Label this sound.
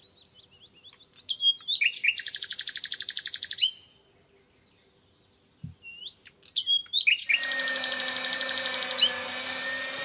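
songbird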